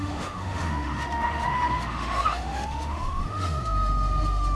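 Police siren: a fast warbling yelp for the first couple of seconds, then a single tone that sweeps up and holds, slowly sinking, over a steady low hum.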